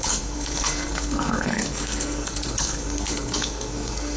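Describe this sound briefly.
Computer keyboard being typed on in bursts.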